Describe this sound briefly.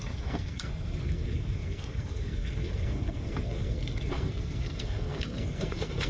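A fillet knife working through a large fish on a cleaning table: scattered wet clicks and taps of the blade and the fish being handled, over a steady low rumble.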